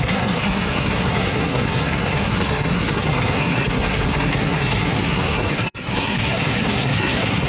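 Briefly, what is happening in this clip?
Small passenger boat's engine running steadily under way, a loud, even chugging with a fast regular beat, heard from on board.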